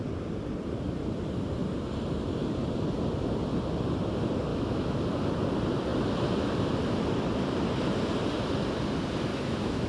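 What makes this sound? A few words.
ocean waves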